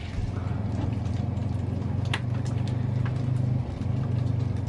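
A small engine running steadily with a low hum, with a few sharp clicks from knee braces being strapped on, the loudest about two seconds in.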